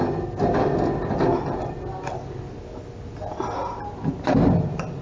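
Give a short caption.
Toast and a plate handled at a toaster oven.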